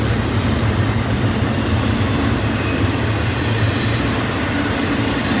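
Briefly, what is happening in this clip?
Double-stack intermodal well cars rolling past: a steady rumble of steel wheels on rail.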